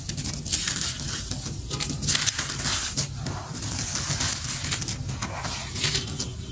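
Hands crushing crumbly, dry molded shapes of grey grit: a dense gritty crunching and crackling as chunks break apart, with grains pouring and pattering back onto the pile.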